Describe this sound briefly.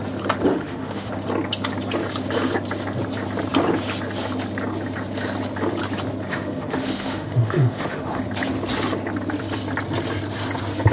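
French Bulldog puppies suckling from their mother.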